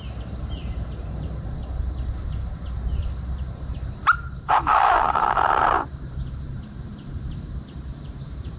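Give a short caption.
Chinese francolin calling.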